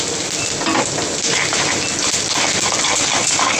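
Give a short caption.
Oil sizzling with many small crackles in a kadai as a South Indian tempering of dal, curry leaves and asafoetida powder fries, stirred with a wooden spatula.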